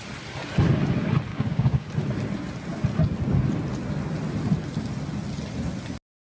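Steady heavy rain with rolling thunder, rumbling loudest from about half a second in; it cuts off suddenly about five and a half seconds in.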